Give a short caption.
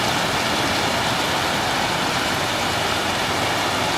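Steady rush of water spilling over a low concrete weir.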